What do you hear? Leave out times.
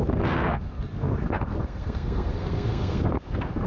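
Wind buffeting the microphone in flight, with a paramotor's engine and propeller droning underneath.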